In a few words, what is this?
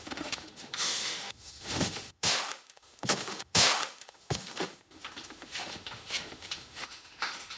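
car engine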